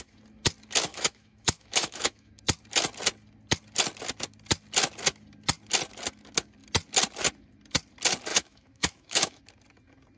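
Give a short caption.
Nerf N-Strike Elite Alpha Trooper CS-12 pump-action dart blaster being pumped and fired over and over.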